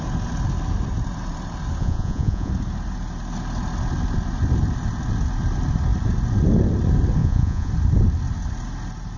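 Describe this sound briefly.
Farmtrac Atom 26 compact tractor's three-cylinder diesel engine running under load while pulling a three-furrow ridger through dry soil.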